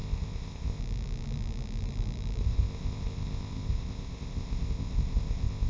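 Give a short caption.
Steady low rumble of a car driving along a lane, its engine and tyre noise heard from inside the cabin through a dashcam's microphone.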